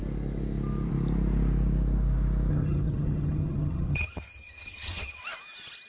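Yamaha motorcycle engine idling steadily; it cuts off abruptly a little past the middle. High-pitched chirping squeaks then follow over a thin steady whistle-like tone.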